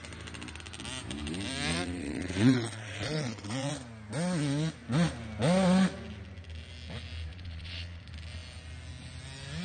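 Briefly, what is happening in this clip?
Small dirt bike engines revving, rising and falling in pitch over and over as the bikes ride the track.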